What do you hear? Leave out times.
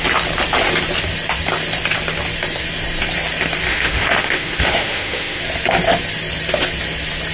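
Crabs and prawns being tipped from a metal bowl into a large metal pot of simmering palm-nut soup, with scattered knocks and clinks of metal on metal.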